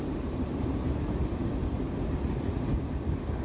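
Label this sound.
engine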